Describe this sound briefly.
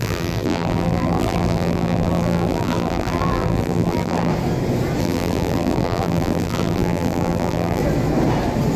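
Supermarket ambience: a steady low rumble, like cart wheels rolling on a hard store floor, with background voices and a few sharp knocks or clicks.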